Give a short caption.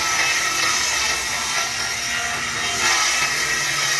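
Bench-mounted circular saw ripping thick solid-wood boards lengthwise, the blade's sound rising and falling in pitch and loudness as the wood is pushed through.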